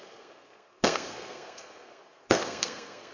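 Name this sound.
fireworks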